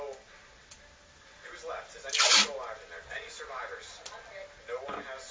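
Indistinct, low voices talking, with one brief loud hiss of noise about halfway through and a couple of sharp clicks.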